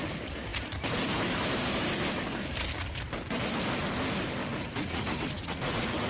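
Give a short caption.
Fireworks battery barrage.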